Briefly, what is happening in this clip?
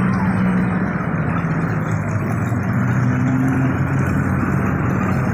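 A steady low motor hum over a haze of outdoor noise.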